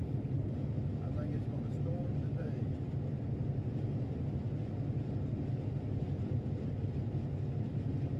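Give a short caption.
Heavy truck's diesel engine running steadily at highway speed, heard from inside the cab together with tyre and road noise.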